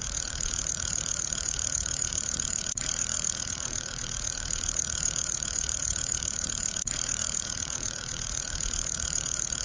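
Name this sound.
fidget spinner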